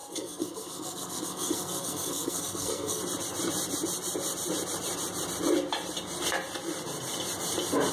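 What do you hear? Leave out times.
Metal scrub pad scouring the tarnished outside of a copper jug with citric acid and salt, a continuous gritty rubbing.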